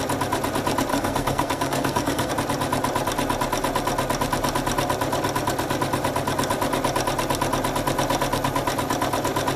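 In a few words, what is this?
sewing machine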